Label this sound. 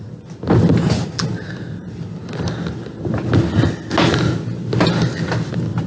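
knocks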